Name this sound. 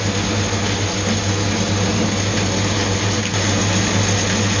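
hammering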